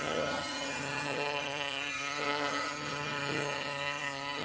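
Andis Profoil Lithium titanium foil shaver switched on, its rotary motor running with a steady, even buzz.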